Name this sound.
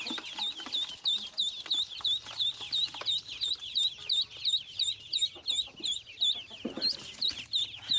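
duckling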